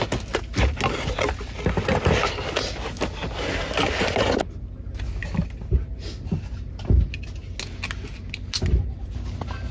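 Clear ball-shaped string-light globes and their cardboard box being handled: a dense run of small clicks, taps and rustling for about five seconds, then sparser taps and a dull knock about six and a half seconds in.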